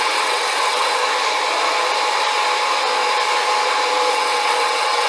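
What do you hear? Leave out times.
Machinery running steadily: an even hiss carrying a few faint steady tones.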